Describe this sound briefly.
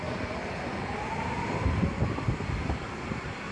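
Nuremberg U-Bahn trains in an underground station. First a train runs past close by with a steady rumble and a faint motor whine.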